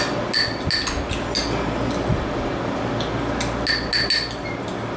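Metal spoon clinking against a glass bowl of rice, each clink ringing briefly. A quick run of about five clinks comes in the first second and a half, and three more come about four seconds in.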